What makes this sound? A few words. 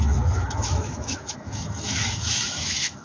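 rag wiping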